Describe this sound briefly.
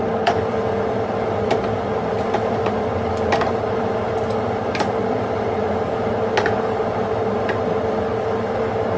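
Steady mechanical hum holding one constant tone, with a few light clicks and taps scattered through it.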